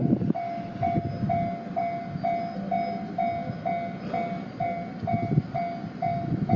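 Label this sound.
level crossing bell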